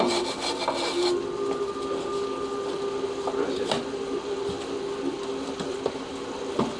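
Hands in plastic gloves pressing and flattening biscuit dough on a counter with a clear container: a brief crinkly hiss near the start and three sharp knocks spread through, over a steady background of held low tones.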